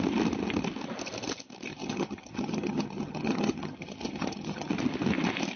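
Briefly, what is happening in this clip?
Mountain bike riding fast on a dirt road, heard from a handlebar-mounted camera: a low rumble of wind and tyre noise that swells and fades, with frequent knocks and rattles as the bike bounces over bumps.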